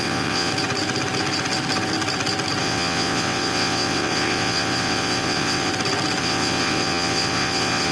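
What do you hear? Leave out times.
Home-movie film projector running: a fast, even mechanical clatter with a steady whine, unchanging throughout.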